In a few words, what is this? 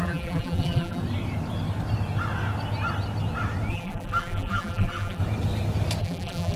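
crow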